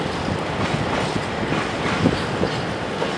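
Freight train of rail tank wagons rolling past: a steady rumble of wheels on the rails, broken by irregular knocks as the wheels run over the track.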